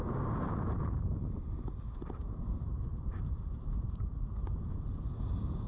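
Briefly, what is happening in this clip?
Wind rushing over a GoPro Hero 8's microphone while it hangs aloft under a towed parasail: a loud, steady rumbling rush that swells and eases, with a few faint clicks.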